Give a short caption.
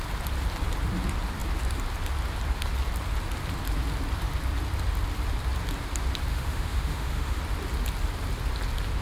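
Heavy rain falling steadily on tree leaves: an even hiss with scattered sharp drip ticks and a constant low rumble underneath.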